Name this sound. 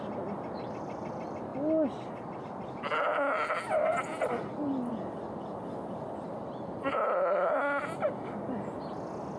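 sheep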